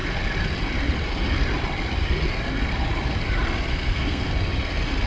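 Steady low rumbling noise with a hiss over it, with no distinct events.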